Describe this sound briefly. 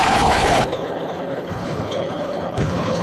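Volleyball rally in an echoing gym hall.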